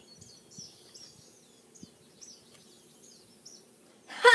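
Small birds chirping repeatedly in the background over a quiet yard, with a few faint ticks. Just before the end, a person's voice breaks in briefly and loudly.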